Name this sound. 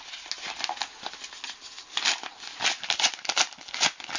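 paper envelope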